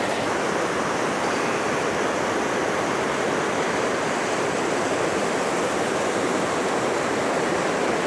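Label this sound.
waterfall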